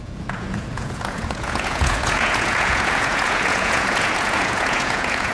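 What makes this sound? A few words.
audience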